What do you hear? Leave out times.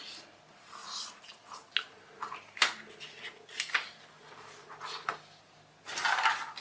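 A strip of paper being folded and creased by hand: scattered soft taps and rustles.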